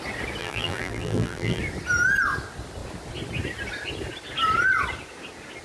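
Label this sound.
bird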